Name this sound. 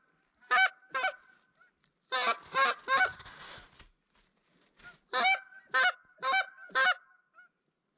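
goose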